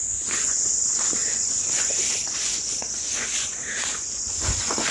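A steady high-pitched insect drone, with faint scattered clicks and rustles over it.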